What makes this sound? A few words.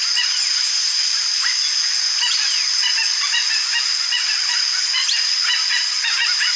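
guan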